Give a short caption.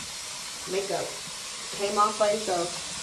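Indistinct, fairly quiet talking in short phrases over a steady hiss.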